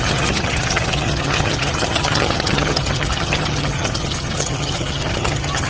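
Tuna steaks and onion rings sizzling in a soy sauce in a pan: a steady crackle full of small pops.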